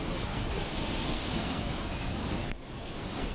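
Floodwater pouring through a dam spillway's open gates and churning in the tailrace: a dense, steady rush of water. It breaks off for an instant about two and a half seconds in.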